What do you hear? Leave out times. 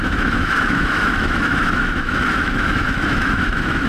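High-mountain wind blasting across the camera's microphone: a loud, continuous rushing that swells and eases a little in gusts.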